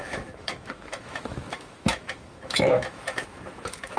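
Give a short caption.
Scattered light clicks and taps of hand work on the ladder.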